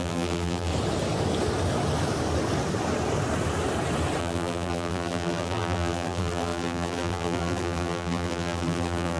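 Steady rush of a small waterfall on a mountain stream, water pouring over rocks into a clear pool.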